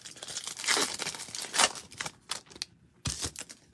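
Foil wrapper of a 2021 Topps Finest baseball card pack being torn open by hand and crinkling, crackling for the first two seconds or so, then a short rustle a little after three seconds as the cards come out.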